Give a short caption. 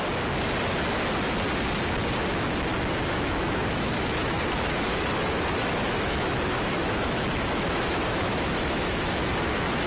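Loud, unchanging rush of air and motor noise from a flying RC Su-25 model jet, picked up by a camera in its canopy, with no clear tone standing out of the noise.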